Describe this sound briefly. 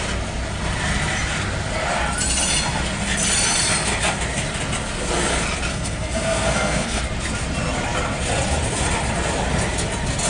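Loaded coal train's hopper cars rolling past.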